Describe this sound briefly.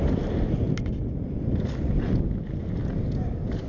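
Wind buffeting the microphone of a helmet-mounted action camera over the rumble of mountain-bike tyres on a gravel trail at speed.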